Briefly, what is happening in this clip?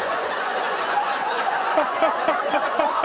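Studio audience laughing steadily, many voices overlapping.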